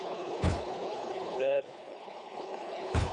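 Steady machinery noise running throughout, broken by two sharp knocks about two and a half seconds apart, one about half a second in and one near the end.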